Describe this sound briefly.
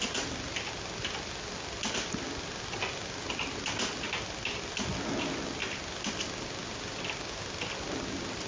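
PS/2 computer keyboard keys being pressed, faint sharp clicks in small irregular clusters with short pauses between, as hex bytes of a program are typed in by hand.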